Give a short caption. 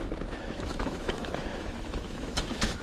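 Mountain bike descending rough, wet forest singletrack.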